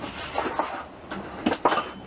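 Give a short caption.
A passenger train running, heard from aboard.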